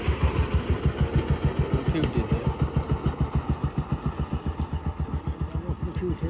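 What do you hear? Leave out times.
A small single-cylinder motor vehicle's engine running with a fast, even thump, slowly fading away.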